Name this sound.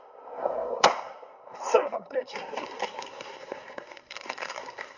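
pistol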